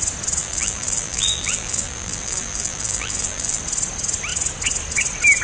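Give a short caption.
Outdoor nature ambience.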